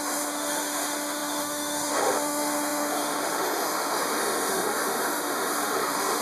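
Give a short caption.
Pressure washer running steadily, its water jet hissing against steel frame rails and blasting off loosened rust and paint after electrolysis.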